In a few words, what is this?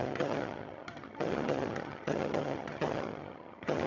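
fireworks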